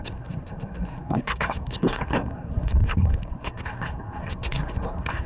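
Scattered short clicks, taps and scrapes of things being handled, with a few low knocks about three seconds in.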